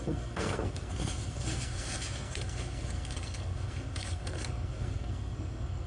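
Light kitchen handling sounds: scattered clicks and knocks as a raw steak is turned over on a metal tray and a spice shaker is picked up, over a steady low hum.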